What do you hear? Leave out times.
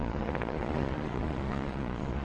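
Street traffic: a steady rumble of vehicle engines, with a low engine hum underneath.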